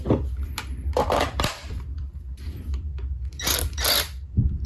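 Hands handling a Ryobi P344 cordless ratchet and its ONE+ battery pack: a few sharp plastic clicks and knocks, then short scraping, rustling sounds near the end.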